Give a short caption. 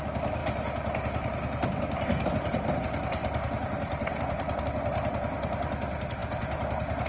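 Drum concrete mixer running steadily, its engine and turning drum making a constant mechanical noise that does not change.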